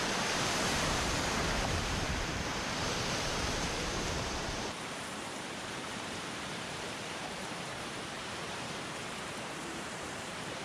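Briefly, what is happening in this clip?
Rushing whitewater of river rapids, heard close from a kayak on the water. It is a steady loud rush that changes abruptly in level and tone several times.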